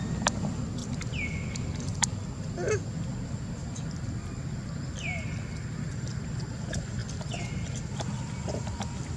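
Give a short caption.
Short, high chirping calls that slide downward in pitch, about eight of them at irregular intervals, over a steady low outdoor background with a faint steady high tone.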